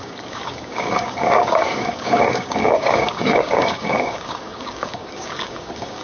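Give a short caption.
Hands kneading raw chicken pieces with turmeric in a steel bowl.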